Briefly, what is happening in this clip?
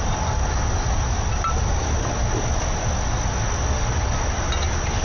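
Outdoor yard ambience: a steady high-pitched insect drone.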